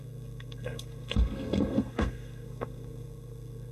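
Steady low electrical hum, with two sharp clicks about one and a half seconds in and just after two seconds, and a short spoken word between them.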